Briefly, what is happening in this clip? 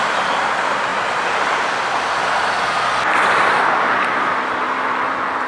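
Road traffic.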